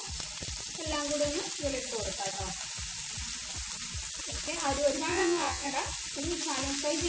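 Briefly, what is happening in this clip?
Spice-coated fish steaks frying in hot oil in a pan with curry leaves, a steady sizzle as the pieces are laid in one after another.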